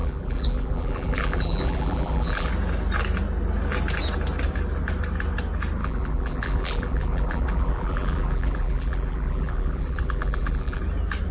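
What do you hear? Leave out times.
Small clicks and taps of gravel and scrabbling as a mouse and a sidewinder rattlesnake move over a terrarium's stony floor.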